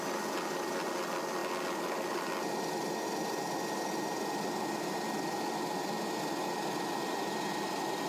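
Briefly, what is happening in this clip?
Steady helicopter cabin noise.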